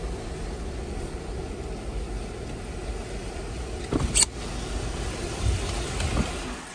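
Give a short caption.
A Jeep driving through floodwater on a trail: a steady low rumble from the vehicle, with water washing around the wheels.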